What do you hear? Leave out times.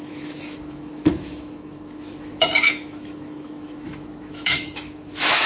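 Metal spoon and fork clinking and scraping against a ceramic plate during eating, in scattered separate strikes.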